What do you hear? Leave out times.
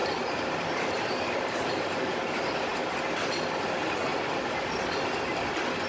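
Hydraulic press's power unit running steadily, a dense mechanical hum, with scattered sharp clicks and clinks of metal as the pressed pressure-cooker lid is handled.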